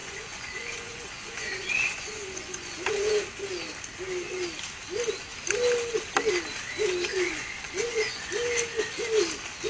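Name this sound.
pigeon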